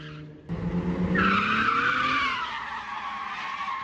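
Infiniti G35 coupe's rear tyres squealing on asphalt while the car spins in donuts, with its V6 engine running hard underneath. The squeal jumps loud about one and a half seconds in, slides down in pitch, and fades out near the end as the car slows.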